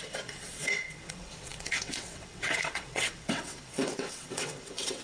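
Clear hard-plastic watercolour paint case being handled: scattered plastic clicks and knocks, the sharpest about a second in, with light crinkling in between.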